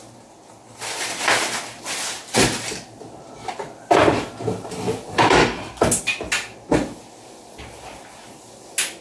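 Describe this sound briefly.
Scattered knocks, bumps and rustling as things are handled and shifted on the shelves of a wooden wardrobe.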